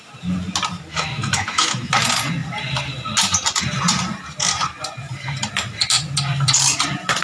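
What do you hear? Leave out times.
Irregular small clicks and taps of plastic and metal as a screwdriver pries the lower plastic latches of a car's fuel pump housing apart, over a faint steady low hum.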